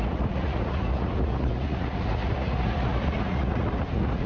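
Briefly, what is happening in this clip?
Wind buffeting the microphone over the steady running noise of a moving Indian Railways express train.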